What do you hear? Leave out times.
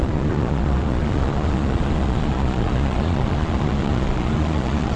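Waterfall and creek rushing in a steady, unbroken wash of falling water, the creek running high after a night of rain.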